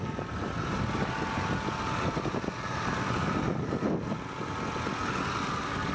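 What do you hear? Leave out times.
Ford E350's 5.4-liter V8 idling.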